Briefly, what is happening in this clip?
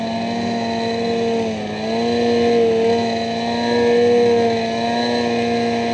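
2008 Ski-Doo Summit XP snowmobile's two-stroke engine running hard through deep powder, its pitch rising and falling with the throttle.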